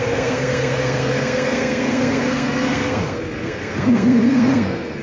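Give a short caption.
A 4x4 SUV's engine revved over and over in low-range 4L while the vehicle is stuck in mud.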